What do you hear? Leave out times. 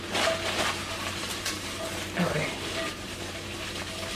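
A towel wiping burnt butter out of a stainless steel frying pan: irregular rubbing and scraping against the metal.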